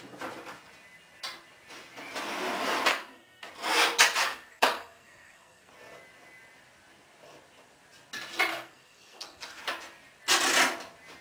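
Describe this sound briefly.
A steel scribe scratching along sheet metal as a patch panel is traced around on a 1963 Chevy C-10 pickup's lower fender, with the loose panel rubbing and knocking against the body in irregular bursts.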